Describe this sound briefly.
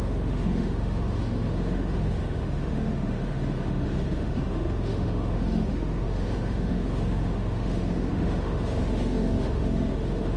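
Small boat's outboard motor running steadily under way, with water rushing along the inflatable hull.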